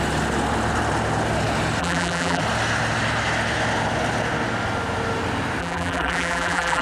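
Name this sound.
traffic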